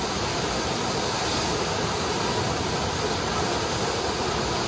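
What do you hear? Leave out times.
Loud, steady rush of the Eisbach standing river wave: fast-flowing water breaking into churning white water, unchanging throughout.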